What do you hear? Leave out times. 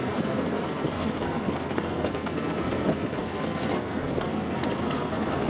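Ford Model A's four-cylinder engine running steadily while the car drives along a dirt track.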